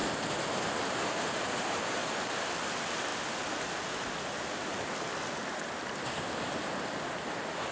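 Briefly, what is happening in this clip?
Ocean surf breaking and washing up a sandy beach.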